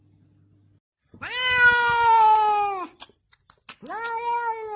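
A cat meowing twice in long, drawn-out meows, the first almost two seconds long and the second about a second, each sagging slightly in pitch at the end.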